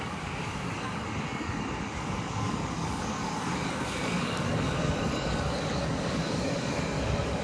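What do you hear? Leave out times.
Electric city trams rolling past close by.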